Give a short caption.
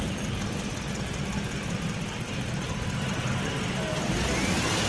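Low, steady engine rumble.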